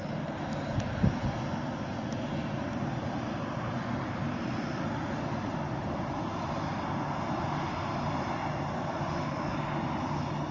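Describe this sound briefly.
Boeing 737-800's CFM56-7B turbofan engines running at taxi power, a steady jet drone with a held hum.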